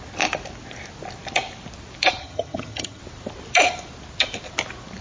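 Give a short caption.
Baby's mouth sounds while sipping water from a plastic cup and chewing soft pancake: scattered short wet clicks and lip smacks.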